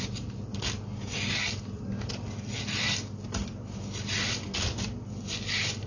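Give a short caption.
A small kitchen knife peeling the thick green skin off a matooke (green cooking banana).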